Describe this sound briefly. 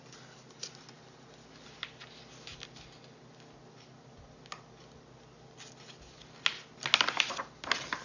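A few faint clicks and rustles of hands and a plush puppet against the pages of a picture book.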